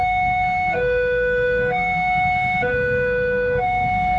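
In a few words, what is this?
crossing alarm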